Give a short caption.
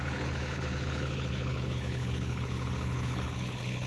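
Diesel engine of a New Holland TT 55 tractor running while it is stuck in mud.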